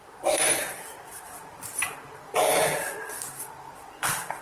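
Dough being pressed and rolled out with a rolling pin on a floured worktop: three soft rubbing scuffs, each about a second long, roughly two seconds apart.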